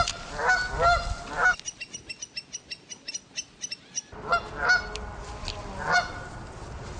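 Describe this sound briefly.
Geese honking over and over, a string of short calls.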